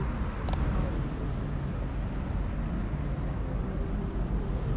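Steady city street traffic noise on a wet road, with one short click under a second in.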